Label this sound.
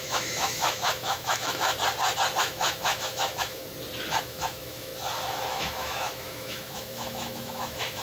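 paintbrush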